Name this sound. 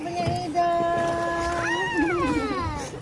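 child voice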